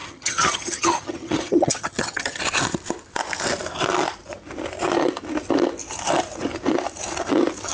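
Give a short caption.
Carbonated white ice being bitten and chewed close to a clip-on microphone.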